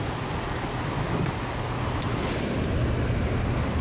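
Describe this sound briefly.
Steady low rumble and rushing background noise throughout.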